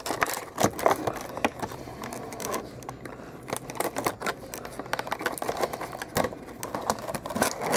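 Clear plastic wrapping crinkling and rustling in irregular crackles as it is pulled off a handheld toy remote control, with a louder rustle near the end.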